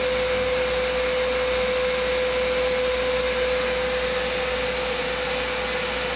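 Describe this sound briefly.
Ultrasound cavitation handpiece of a Zemits body-contouring machine running as it is glided over oiled skin, giving off a steady, single-pitched hum over a faint hiss.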